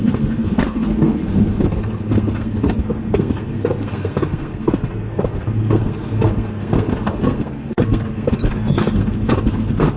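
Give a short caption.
Mountain coaster cart running unbraked down its steel rails: a steady rolling hum from the wheels, with frequent clicks and clacks from the track.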